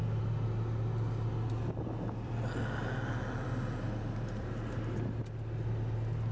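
1995 Volvo 850's inline five-cylinder engine idling steadily, heard from inside the cabin as a low, even hum. A brief hiss rises over it near the middle.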